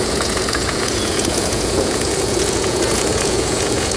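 Tortillas frying in a pan, a faint sizzle with a few small crackles.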